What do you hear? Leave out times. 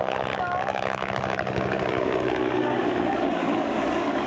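Bell AH-1S Cobra attack helicopter flying aerobatic manoeuvres overhead: its single turboshaft engine and two-blade main rotor run loud and steady. The pitch glides up and down as the helicopter banks, climbs and passes.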